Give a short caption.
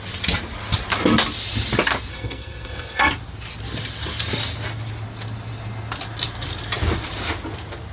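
A free-floating table with black tubular metal legs being handled and stowed, clanking and knocking.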